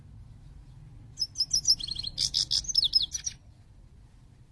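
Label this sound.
goldfinch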